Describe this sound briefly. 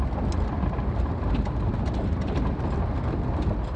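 Vehicles driving on a gravel road, with tyres crunching and engines running.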